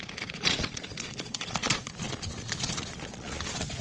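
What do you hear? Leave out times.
Thin black plastic shipping bag crinkling and rustling as it is pulled open by hand and a cardboard box is drawn out.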